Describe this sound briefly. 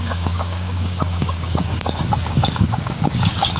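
Hand-priming lever of a tractor's diesel lift pump being worked, a faint, fast run of small clicks, pumping fuel up into the glass-bowl filter to bleed the fuel system. A low steady hum sits underneath.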